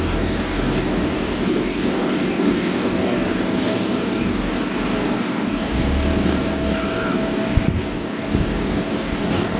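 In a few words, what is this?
machinery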